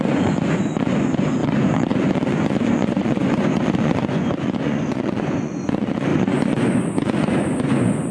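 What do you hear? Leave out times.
Fireworks going off.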